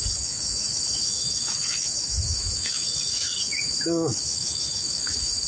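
Steady, high-pitched chorus of insects. About three and a half seconds in there is a short pitched sound that falls in pitch.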